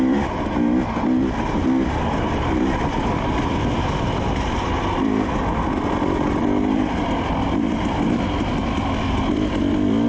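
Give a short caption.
Husqvarna TE 300i two-stroke dirt bike engine being ridden on a trail, revving up and down in repeated bursts over a steady rushing noise.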